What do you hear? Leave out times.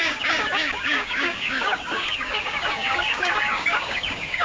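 A flock of free-range village chickens (ayam kampung) clucking and calling as they crowd in for feed.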